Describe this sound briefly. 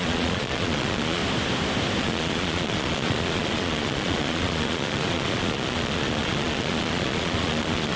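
A tiered waterfall pouring over rock ledges into a rocky pool: a steady, unbroken rush of falling water.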